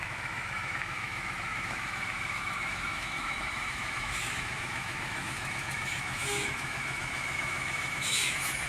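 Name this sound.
truck engine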